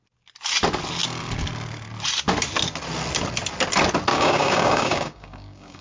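Beyblade Burst tops spinning in a plastic stadium. About half a second in they are launched, and a loud grinding whir follows, with repeated sharp clacks as the tops collide. The noise dies away suddenly about four and a half seconds in, as the battle ends.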